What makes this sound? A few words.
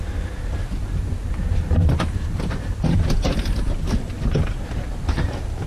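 footsteps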